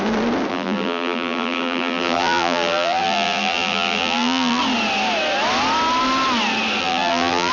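Racing quadcopter's four ZMX V3 2206 2300 kV brushless motors spinning 5-inch DAL propellers: a whine whose pitch swings up and down again and again with the throttle. It sags low and quieter about half a second in, then climbs back and swoops several more times.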